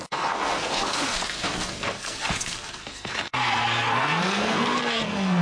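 Two rally-crash clips back to back. First comes a rushing, scraping noise with scattered knocks from a car skidding on a loose surface. After a sudden cut, a rally car's engine revs, its pitch rising and then falling away as the car slides through a bend and off the road.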